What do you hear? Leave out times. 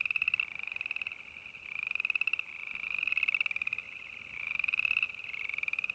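Boreal chorus frogs calling in chorus.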